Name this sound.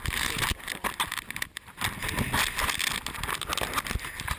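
camera handling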